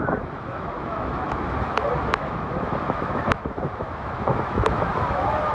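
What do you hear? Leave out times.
Steady roar of Horseshoe Falls' plunging water mixed with wind on the microphone.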